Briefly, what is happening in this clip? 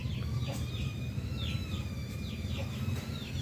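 Birds chirping busily: many short, high calls overlapping, over a steady low hum.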